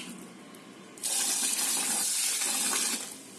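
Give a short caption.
Kitchen tap running into a steel bowl of broken pearl millet in a stainless steel sink as the grain is rinsed by hand.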